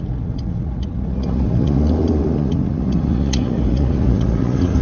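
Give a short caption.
Car engine and road noise heard from inside the cabin while driving.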